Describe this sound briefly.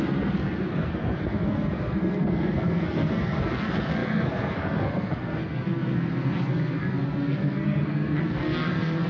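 A pack of British Touring Car Championship racing cars running hard past the trackside, their turbocharged two-litre four-cylinder engines blending into one continuous engine noise whose pitches rise and fall as cars pass and change gear. A little wind on the microphone.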